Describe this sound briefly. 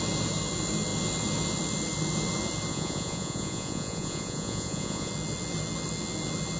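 Small DC-motor liquid-circulation pump and ultrasonic cleaning tanks running together: a steady mechanical hum with a hiss.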